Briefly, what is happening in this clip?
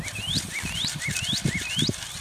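Soil being shaken through a stainless steel sieve into a metal bowl: a run of uneven scraping strokes.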